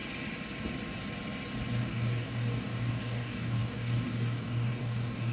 Sound effects > Objects / House appliances
A coca-cola freestyle machine dispensing a soda.